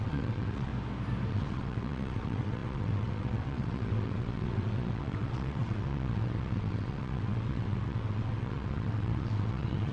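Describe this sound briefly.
A steady low mechanical hum, with a few faint light clicks.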